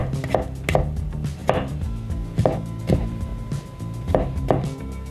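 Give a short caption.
Chef's knife mincing garlic on a cutting board.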